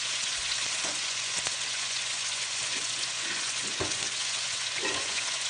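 Strips of raw chicken with slivers of ginger sizzling steadily in hot oil in a nonstick wok, just after going into the pan, with a few light ticks.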